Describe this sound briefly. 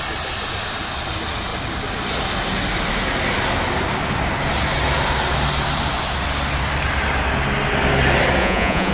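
A six-outlet LED Lord Fog 6 fog machine jetting out fog with a steady hiss over a low hum.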